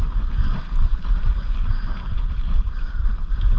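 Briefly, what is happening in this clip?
Mountain bike rolling along a dirt singletrack: wind buffeting the camera microphone and the tyres rumbling over the trail, with scattered small clicks and rattles from the bike.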